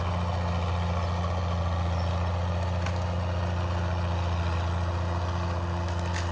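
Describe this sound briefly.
Caterpillar D5 bulldozer's diesel engine running steadily as the dozer pushes brush and small trees.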